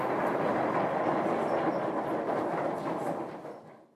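Audience applauding steadily after a lecture, the applause fading out near the end.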